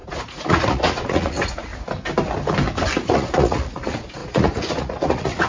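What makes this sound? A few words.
kitten paws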